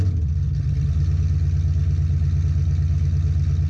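Pontiac Firebird's engine and exhaust settling from a short rev right at the start into a steady, low, pulsing idle, just after a start-up.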